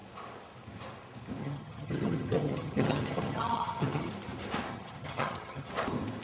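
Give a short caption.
Hoofbeats of a horse cantering on the soft sand footing of a riding arena, in a steady rhythm that swells louder several times as the horse passes close.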